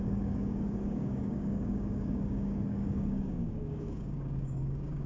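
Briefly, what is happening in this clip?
Scania OmniCity city bus heard from inside while under way: a steady engine drone with a strong low hum.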